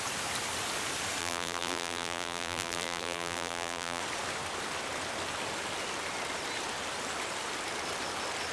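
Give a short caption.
Small waterfall pouring into a foaming pool: a steady rush of falling water.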